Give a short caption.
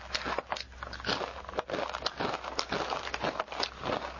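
Close-miked crunching of a crispy fried rice cracker (guoba) being bitten and chewed.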